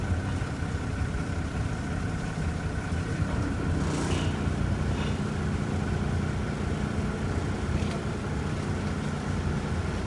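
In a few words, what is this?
boat engine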